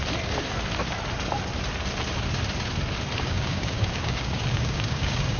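Steady rushing noise of a bicycle rolling along a path, with faint scattered clicks and ticks.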